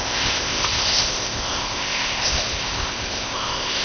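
Steady hiss of background noise, with a few faint light taps from hands handling the metal valve assembly.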